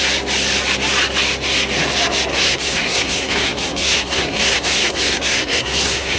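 Stiff plastic-bristled wheel brush scrubbing a soapy tractor wheel rim and tyre in quick back-and-forth strokes, several a second, working at ingrained muck.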